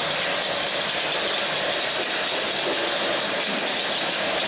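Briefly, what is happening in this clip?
A large group of children imitating rain with their hands, a crowd of body percussion that blends into a steady hiss.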